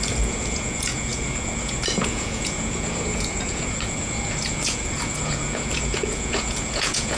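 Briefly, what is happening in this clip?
Eating at a table: scattered soft clicks and clinks of plates and spoons.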